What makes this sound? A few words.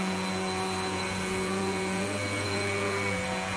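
vacuum cleaner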